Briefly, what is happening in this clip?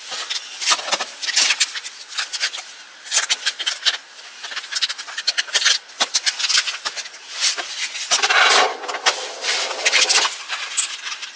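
Whole coffee beans poured from a crinkling coffee bag, rattling into a measuring scoop and a stainless steel cup as a quick run of small clicks.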